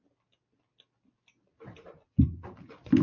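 Close chewing of a crispy chocolate bar with crunchy pieces and nuts: irregular crunching that starts about two seconds in, after a near-silent start, with the loudest crunch about three seconds in.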